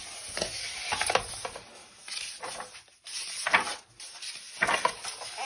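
Hardcover picture book being opened and its pages turned by hand: a short knock at the start, then several soft paper rustles and swishes about a second apart.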